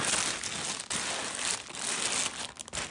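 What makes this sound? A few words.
bag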